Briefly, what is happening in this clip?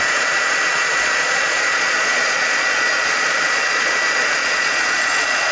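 Craft heat gun blowing steadily, a fan rush with a steady high whine, as it heats embossing powder on a stamped card to melt it.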